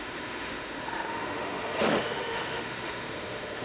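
A single heavy thud about two seconds in as the BMW X5's tailgate is shut, then a light click near the end at the rear door handle.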